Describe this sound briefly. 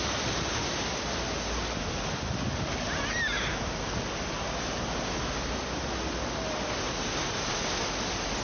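Steady rushing wash of sea surf on a beach, mixed with wind on the microphone.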